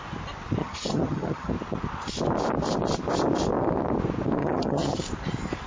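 Aerosol cans of silly string spraying in short hissing bursts: one about half a second in, a rapid run of about six in the middle, and a longer spray near the end. Loud rustling and scuffling of movement runs underneath.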